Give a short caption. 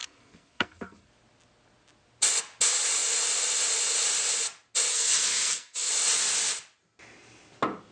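Cordless power driver running in the mounting bolts of a Harley-Davidson four-piston front brake caliper.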